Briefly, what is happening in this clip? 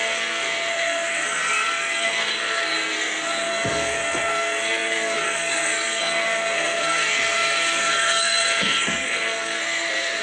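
Stick vacuum running over carpet, a steady motor hum with a whine held at one pitch.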